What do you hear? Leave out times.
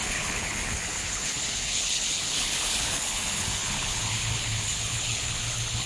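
Traffic and road noise heard from a car driving on a wet city street: a steady hiss of tyres.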